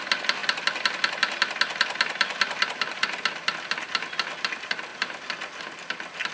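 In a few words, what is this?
steam engine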